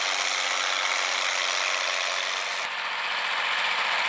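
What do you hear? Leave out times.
Farm tractor diesel engines running steadily under load while ploughing and cultivating.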